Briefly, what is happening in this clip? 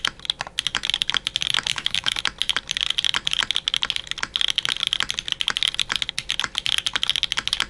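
Custom GS60 mechanical keyboard typed on fast and continuously: Gateron CJ linear switches lubed with Krytox 205g0 in a UHMWPE plate, under GMK doubleshot ABS keycaps, a dense stream of keystrokes.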